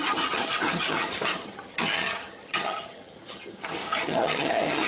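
A spatula scraping and stirring scrambled eggs around a cast-iron skillet, in short repeated strokes over a light sizzle of hot oil. The loudest stretch comes about two thirds of the way through.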